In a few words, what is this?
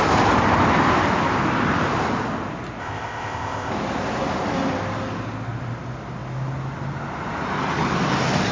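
car horn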